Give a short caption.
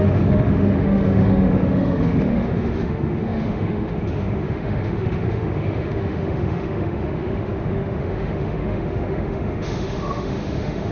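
Cabin noise of a city bus in motion: steady engine and road noise.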